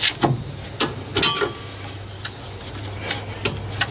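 Hand tools and metal fuel-line fittings clicking and clinking as they are handled and worked, about eight separate short knocks, one of them ringing briefly, over a steady low hum.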